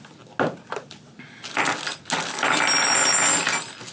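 Small metal parts clinking and rattling as they are handled: a couple of light knocks, then a louder jingling rattle with a metallic ring in the second half.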